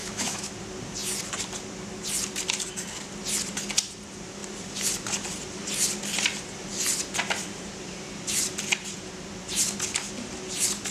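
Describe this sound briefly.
Paper pages of a book being turned and flicked by hand: bulky uncoated paper with rough, ruffled edges, rustling in short, irregular strokes one after another, over a steady low hum.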